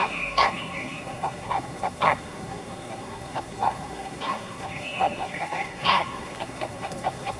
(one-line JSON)
{"title": "Lac de Mondely, La Bastide-de-Sérou, France - Mondely Lake", "date": "2018-03-20 12:20:00", "description": "Around the Monday Lake, birds, rain… zoom H6", "latitude": "43.05", "longitude": "1.44", "altitude": "389", "timezone": "Europe/Paris"}